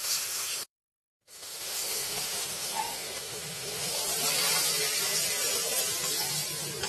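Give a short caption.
Water spraying from a metal watering can's rose onto a bed of leafy greens: a steady hiss of droplets pattering on leaves and soil.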